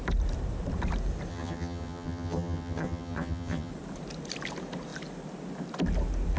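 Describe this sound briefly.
Small waves lapping and slapping against a plastic fishing kayak's hull, with irregular short knocks and splashes and a low rumble that comes and goes.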